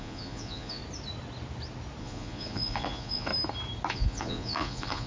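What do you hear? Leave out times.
Small birds chirping in several bursts of quick high notes, over a low background hum.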